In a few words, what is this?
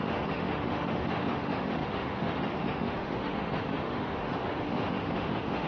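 bag making machine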